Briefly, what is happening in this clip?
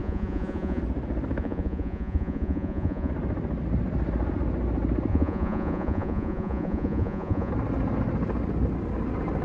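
Helicopter flying overhead, a steady drone of rotor and engine with a low rumble beneath.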